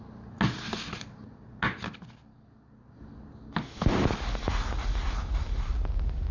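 Record turntable sounds: three sharp mechanical clicks with short rustles, about a second apart. Then a stylus sets down and vinyl surface noise starts, a steady low rumble with scattered crackles.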